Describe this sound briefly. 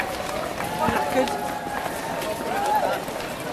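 Many runners' footsteps going past on paving, mixed with people's voices and calls.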